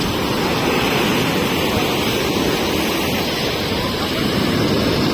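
Sea surf breaking and washing up a sandy beach: a steady rush of waves with no single crash standing out.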